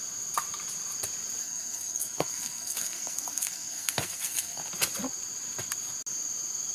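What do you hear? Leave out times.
Steady high-pitched chorus of insects, two unbroken shrill tones, with scattered short clicks and crackles over it.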